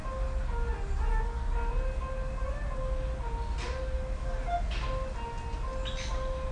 Berlin Bürknerstr., backyard window - guitar player
guitar player practising in the neighbourhood
(PMC D50, Primo DIY)